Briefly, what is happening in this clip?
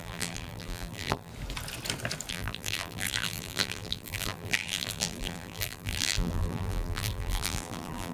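Orange halves pressed and twisted by hand on a plastic manual citrus juicer, with wet squishing and crackling of pulp and peel against the reamer.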